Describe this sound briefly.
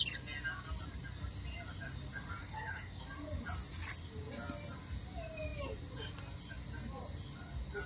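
Night-time insect chorus: a continuous high-pitched, finely pulsing trill at two pitches, over a low background rumble.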